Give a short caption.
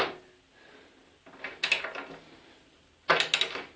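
A nut and bolt being tightened by hand with a screwdriver and nut driver through the bandsaw table: several short bursts of metal clicking and scraping with pauses between.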